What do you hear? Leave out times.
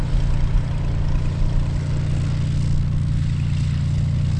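Light aircraft's piston engine and propeller running close by.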